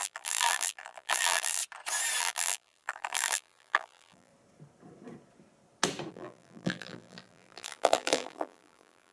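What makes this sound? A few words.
drill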